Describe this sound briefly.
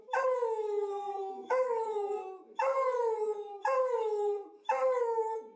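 Beagle howling: three long howls that each slide down in pitch.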